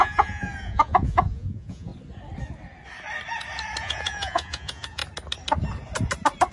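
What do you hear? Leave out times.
Gamefowl roosters crowing repeatedly over rapid, steady clucking.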